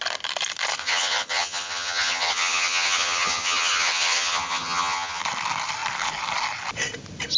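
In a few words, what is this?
coffee grinder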